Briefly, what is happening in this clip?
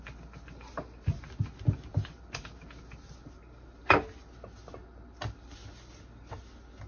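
Scattered light knocks and taps of dough being pressed flat on a wooden cutting board.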